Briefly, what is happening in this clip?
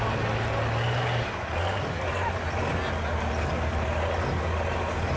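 Kenworth semi tractor's diesel engine running at low revs.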